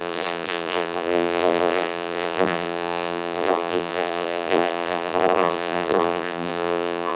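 Hands fitting the plastic cabin air-intake duct under a Mercedes W210's hood: scattered light clicks and taps of plastic being handled and pressed into place, with a few sharper knocks in the second half.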